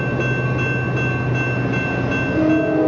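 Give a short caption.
Bilevel commuter passenger cars rolling past at a grade crossing with a steady low rumble.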